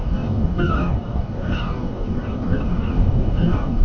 Soundscapes > Nature
Herring Gulls overhead, distant waves below cliffs, strong wind. Recorded with: Tascam DR-05x